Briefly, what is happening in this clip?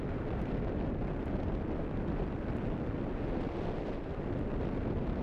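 Wind buffeting the microphone of a moving motorcycle, a steady loud rush with the motorcycle's running and road noise beneath it.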